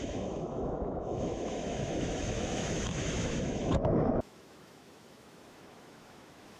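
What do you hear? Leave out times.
Water rushing and spraying along the hull of a Corsair F-27 trimaran sailing fast, with wind buffeting the microphone and a sharp splash slap just before the sound cuts off.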